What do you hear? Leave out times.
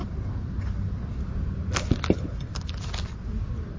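A sharp knock.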